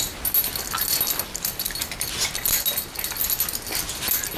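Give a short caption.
Two Chihuahua-mix dogs playing.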